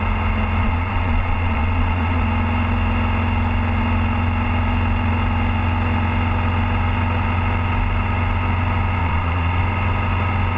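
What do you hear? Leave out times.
Motorcycle engine running steadily at a constant cruising speed, mixed with steady wind and road noise, heard from a camera mounted on the bike.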